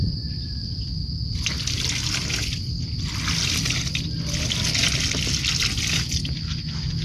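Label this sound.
pouring water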